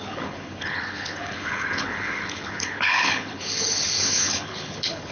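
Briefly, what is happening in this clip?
Close-up eating sounds of people eating rice and curry with their fingers: wet chewing and lip-smacking with scattered sharp clicks.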